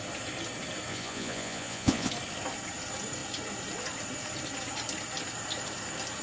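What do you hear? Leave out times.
Kitchen tap running steadily into a stainless steel sink.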